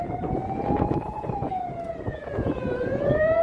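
A wailing siren, its pitch sliding slowly up and down in long sweeps, low about two and a half seconds in and rising again near the end, where it is loudest, over the rumble of road traffic.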